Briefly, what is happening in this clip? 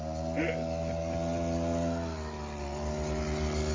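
Small engine of a mini bike (a 'pocket rocket' over 20 years old) running under a rider.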